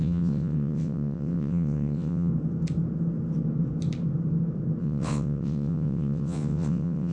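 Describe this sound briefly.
Scattered small clicks and taps of a small screwdriver, tiny screws and the plastic frame of an FPV drone being handled on a workbench, over a steady low hum.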